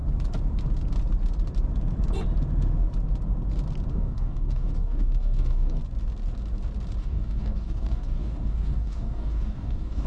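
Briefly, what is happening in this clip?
Toyota Fortuner's 3.0-litre D4D four-cylinder turbodiesel running while driving, with steady low rumble and road noise and scattered small ticks throughout.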